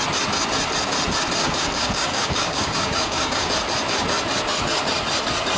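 Metal lathe turning a glass-mould blank, the cutting tool working its outer face. It makes a steady machining noise that pulses evenly about five times a second.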